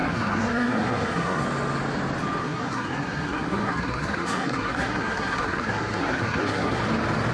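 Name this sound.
truck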